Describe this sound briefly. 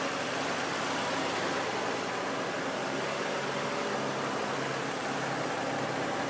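Massey Ferguson 35X tractor engine idling steadily with an even throb.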